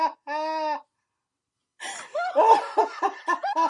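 People laughing hard in short rhythmic bursts, with one longer held cry in the first second. The sound cuts out completely for about a second, then the laughter starts again.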